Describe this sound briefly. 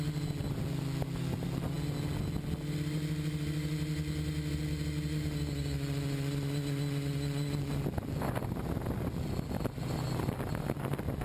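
Electric motors and propellers of an FPV multirotor heard from its onboard camera: a steady buzzing hum whose pitch drifts up and down with the throttle.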